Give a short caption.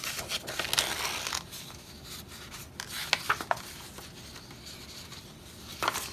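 A sheet of heavy photo paper being handled and turned over by hand: irregular bouts of rustling and crinkling with a few sharp clicks, separated by quieter pauses.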